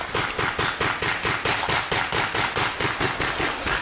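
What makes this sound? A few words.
paintball marker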